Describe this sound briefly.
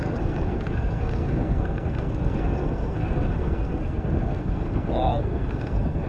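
Motorcycle being ridden along a rough dirt track: a steady, loud rumble of engine and road noise mixed with wind on the microphone.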